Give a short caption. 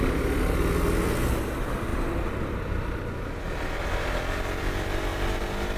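KTM Duke 390's single-cylinder engine running as the motorcycle is ridden through traffic, heard from the rider's seat with steady road noise.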